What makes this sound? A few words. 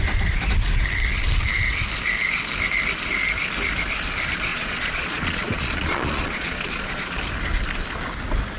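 animal call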